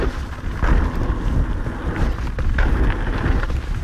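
Mountain bike riding fast down a dirt trail: a steady rumble of tyres and wind buffeting the action camera's microphone, with sharp knocks as the bike rattles over bumps, about a second in, near three seconds and near the end.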